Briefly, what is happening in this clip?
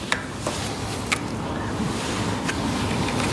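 People biting into raw celery stalks and chewing them: several crisp, sharp crunches, with quieter chewing between.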